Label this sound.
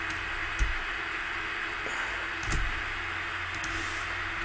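room tone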